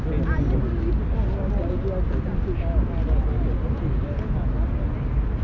대한민국 서울특별시 서초구 잠원동 122 - Banpo Hangang Park, People taking walk
Banpo Hangang Park, People taking walk
반포한강공원, 사람들 산책하는 소리